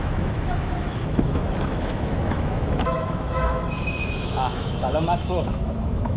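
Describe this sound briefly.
Busy city street noise.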